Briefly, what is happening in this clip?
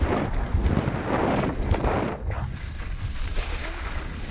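Wind buffeting the camera microphone while skiing downhill.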